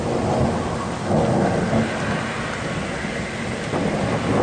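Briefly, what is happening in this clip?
Rolling thunder from a thunderstorm, rumbling and building from faint to loud.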